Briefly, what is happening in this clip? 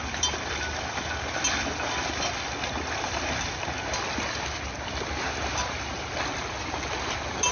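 Water buffalo wading and splashing through shallow muddy water, a steady watery noise broken by a few brief sharp sounds.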